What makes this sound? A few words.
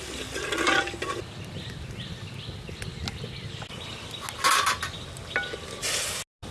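sizzling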